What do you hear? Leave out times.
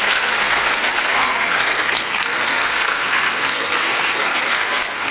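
Crowd applause and cheering.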